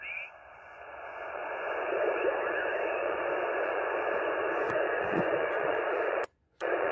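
Receiver audio from an Icom IC-706MKII in upper sideband on the 20-metre band as the tuning dial is turned: a brief snatch of garbled, off-tune sideband voice near the start, then steady band-noise hiss that swells over a couple of seconds. The hiss cuts out for a moment near the end.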